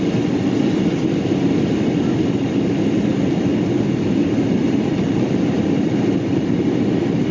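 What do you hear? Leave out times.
Steady cabin noise inside an Embraer ERJ-195 airliner in flight: the even drone of its CF34 turbofan engines and airflow along the fuselage. It is deepest and loudest in the low range and does not change.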